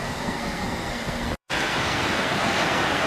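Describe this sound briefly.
Car road and engine noise heard from inside the cabin: a steady hiss with a low hum.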